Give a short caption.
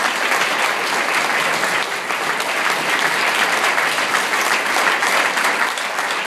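Audience applauding: many people clapping together.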